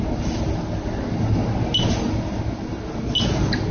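A Tissot T-Touch Expert watch's side pusher buttons being pressed, giving a few short, sharp clicks. The loudest comes about two seconds in and another near the end.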